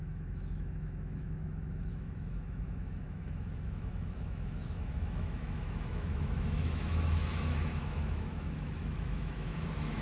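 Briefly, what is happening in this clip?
Car traffic heard from inside a car: a steady low engine and road rumble.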